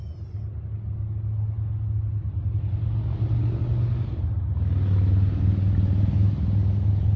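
Distant Amtrak P32AC-DM Genesis diesel locomotive approaching: a steady low engine hum that slowly grows louder, with rising track and wheel hiss from the middle on.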